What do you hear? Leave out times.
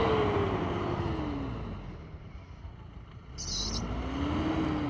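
Nissan Pathfinder R51's 2.5 dCi four-cylinder turbo-diesel revving again and again as it works through deep, frozen snow.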